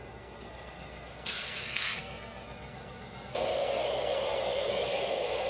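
Air hissing from a VIA Rail F40PH-2 diesel locomotive: a short sharp burst about a second in, then a loud steady rushing hiss that starts abruptly past the halfway mark and cuts off sharply at the end.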